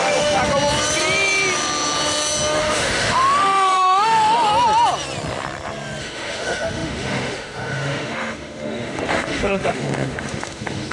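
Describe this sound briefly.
Radio-controlled model helicopters flying, their engines and rotors making a steady high-pitched whine that bends up and down in pitch as they manoeuvre.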